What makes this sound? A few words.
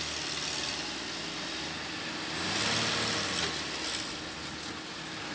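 tractor engine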